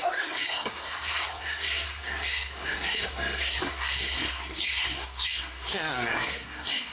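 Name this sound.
bird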